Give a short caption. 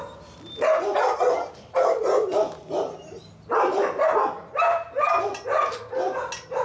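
Dogs barking over and over in quick runs of short, sharp barks.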